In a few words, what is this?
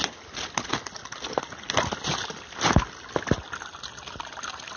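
stream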